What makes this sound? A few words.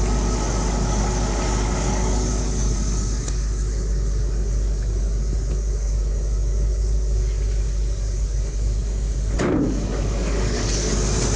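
car trunk lid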